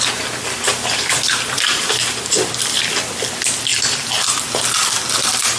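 Close-miked biting and chewing of battered fried chicken wings by two people: many short, irregular mouth clicks and smacks over a faint low hum.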